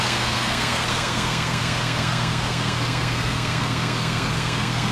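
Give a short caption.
Steady low hum of the water pumps on live-seafood display tanks, over a constant hiss of circulating water.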